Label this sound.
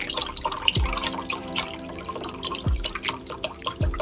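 pouring liquid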